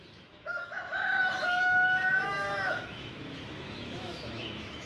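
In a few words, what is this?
rooster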